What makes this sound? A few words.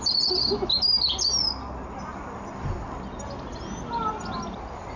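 bird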